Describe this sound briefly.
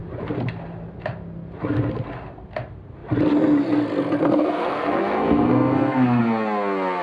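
Yamaha 15 hp outboard engine on test: a low steady running hum with a few sharp knocks.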